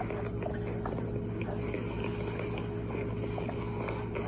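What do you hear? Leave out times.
Close-up mouth sounds of chewing a mouthful of dry raw cornstarch: faint, irregular crunching and sticky clicks, with the plastic spoon scraping in the tray, over a steady low hum.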